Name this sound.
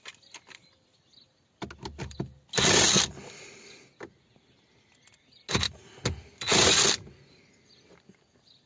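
ratchet wrench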